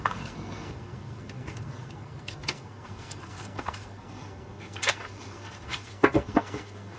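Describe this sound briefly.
Gloved hands handling a Blu-ray package.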